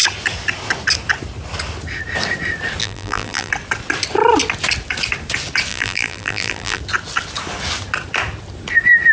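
A puppy whining: thin high whines, one short louder cry near the middle, and another high whine near the end, over a scatter of light clicks and taps.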